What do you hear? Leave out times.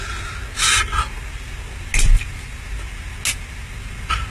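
Hands and clothing brushing and rubbing as a person signs.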